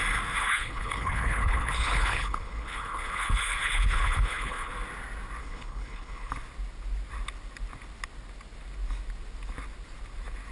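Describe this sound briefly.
Skis hissing through powder snow, swelling and fading with the turns.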